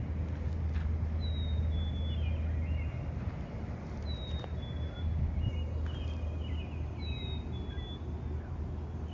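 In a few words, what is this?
bird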